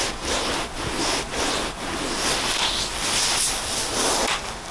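Soft rubbing and rustling, repeated about every half second, with a few light clicks.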